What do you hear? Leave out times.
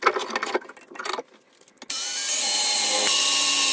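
Edited bursts of metalworking at a steel bench vise.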